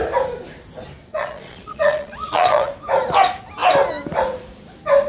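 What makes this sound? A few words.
puppy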